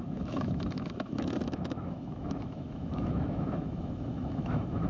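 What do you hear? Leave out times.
Loud, steady low rumble with scattered clicks and knocks.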